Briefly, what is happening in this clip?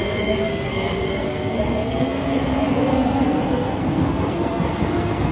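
Keio 8000 series train running.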